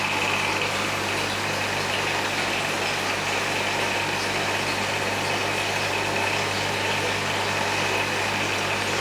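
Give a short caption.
Aquarium filter pump running steadily: water splashing and trickling over a low, even electric hum.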